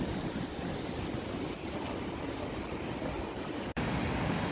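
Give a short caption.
Wave-pool wave breaking, its whitewater rushing in a steady wash.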